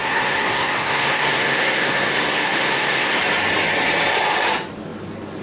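Aerosol can of ready-made whipped cream spraying: a steady hiss for about five seconds that grows a little louder just before it cuts off.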